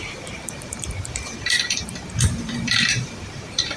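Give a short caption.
Plastic Lego bricks clicking and clattering as they are handled and pressed onto a model, a quiet, irregular scatter of sharp clicks.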